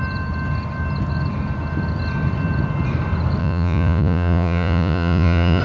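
Amtrak San Joaquins passenger train approaching, cab car leading with diesel locomotives pushing at the rear: a low rumble that slowly grows louder, with a faint steady high whine above it.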